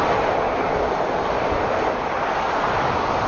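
Jet airliner climbing out after takeoff, its engines making a steady, broad rush with a low rumble beneath.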